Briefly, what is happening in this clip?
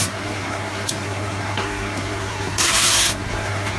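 Snack packaging machine running with a steady electrical hum and light clicking.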